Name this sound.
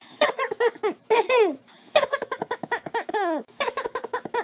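child laughter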